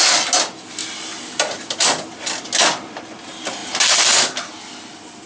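Sheet-metal bracket parts clattering and scraping against the microwave's metal case a few times. Then, about three and a half seconds in, a cordless drill driving a screw into the case for half a second, the loudest sound.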